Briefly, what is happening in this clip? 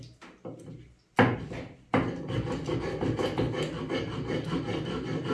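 Tomatoes and dried chile de árbol being ground by hand on a grinding stone.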